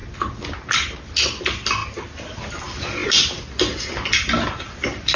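Chopsticks and spoons clicking and tapping against bowls while eating, with faint chewing: a handful of short, sharp clicks at uneven intervals.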